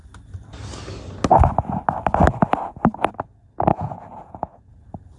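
Scuffing, rubbing and a quick run of knocks as a cloth is worked over car floor carpet, with the knocks clustered in the middle.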